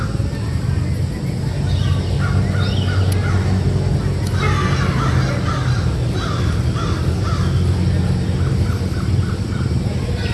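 Animal calls: short harsh notes in quick runs of four or five, coming several times, over a steady low hum.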